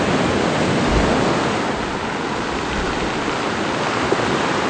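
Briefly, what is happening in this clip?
Sea surf breaking and washing over a stony beach.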